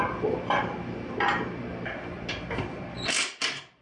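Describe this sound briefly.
Irregular metal clicks and knocks from a Nissan CD009 manual transmission's front cover and gear shafts as the cover is worked loose and pulled off by hand.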